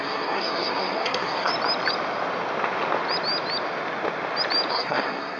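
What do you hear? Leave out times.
A small bird calling over and over.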